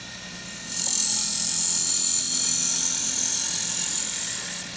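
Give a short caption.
Skew chisel cutting a spinning wood-and-resin medallion blank on a wood lathe: a steady high hiss over the low hum of the lathe.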